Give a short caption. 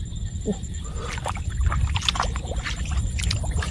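Hands moving through shallow muddy water, with small splashes and sloshing and scattered light clicks and taps, over a steady low rumble.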